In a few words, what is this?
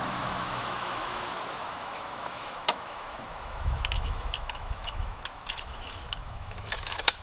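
rifle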